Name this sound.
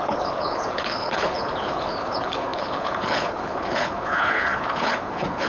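crow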